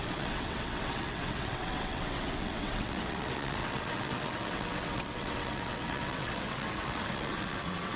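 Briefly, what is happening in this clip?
The dump truck's Caterpillar 3126 7.2-litre inline-six turbo diesel engine running steadily.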